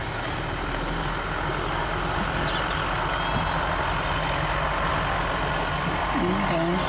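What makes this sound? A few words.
vehicle engine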